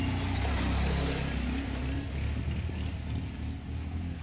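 Motorcycle engines running as two bikes ride by. One passes close and is loudest about a second in, then a steady low engine note continues as they ride on.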